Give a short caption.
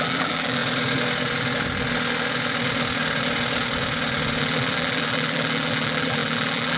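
A few clicks and knocks as the outboard's cowling is fitted.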